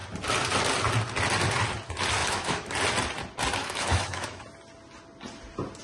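Plastic snack-bar bags and clear plastic sheeting crinkling as hands press and arrange them on a tray, in several bursts that stop about four and a half seconds in.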